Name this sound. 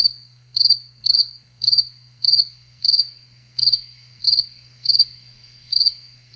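cricket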